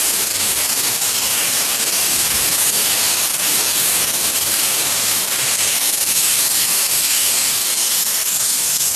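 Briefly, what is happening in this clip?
Compressed air hissing steadily out of a full air-compressor receiver tank through an opened valve at its base, bleeding the tank pressure down.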